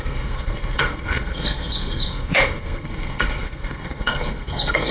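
Light clicks and taps of test leads and wires being handled on a mixer grinder's switch wiring, with one sharp click about two and a half seconds in. Small birds chirp in quick groups of two or three in the background.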